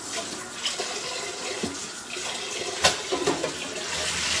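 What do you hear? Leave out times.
Pasta water boiling in a covered pot beside a pan of simmering mussels: a steady bubbling hiss with scattered sharp clicks and pops.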